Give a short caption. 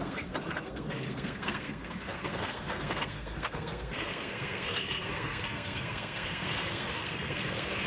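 Pickup truck running on the road, with engine and road noise heard from inside the cab.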